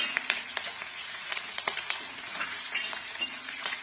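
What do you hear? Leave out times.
Garlic, green chillies and curry leaves sizzling in hot oil in a cast-iron kadai, a steady hiss broken by scattered clicks and scrapes of a spatula stirring them.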